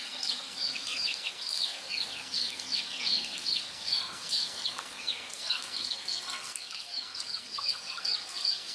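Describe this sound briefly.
A group of guinea pigs squeaking.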